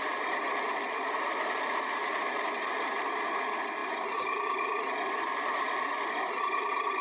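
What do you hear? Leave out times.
Electric motor and geared drivetrain of an HG-P408 scale RC Humvee running steadily as it drives, heard from inside its cab: a steady whine over gear noise.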